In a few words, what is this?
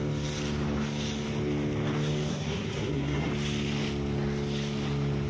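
boat engine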